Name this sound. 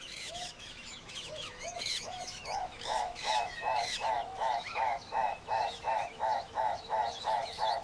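gibbon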